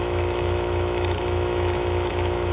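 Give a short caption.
A steady hum with a fast low flutter fills the background. Over it come a few faint, scattered clicks and taps from fingers picking at the plastic wrap of a CD case to get it open.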